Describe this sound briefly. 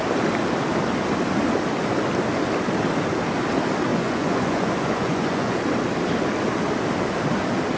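Shallow rocky river running over stones and small riffles.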